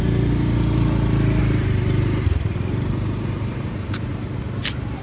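A motor vehicle engine running steadily at low revs, then fading after about two and a half seconds. Two sharp clicks come near the end.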